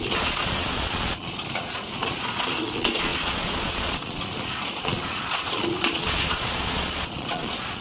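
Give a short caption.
Pneumatic foil-liner inserting machine for bottle caps running through its cycle.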